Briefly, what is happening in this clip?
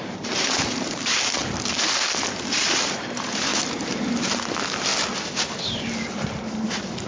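Footsteps crunching over dry pine needles and sticks on a forest floor.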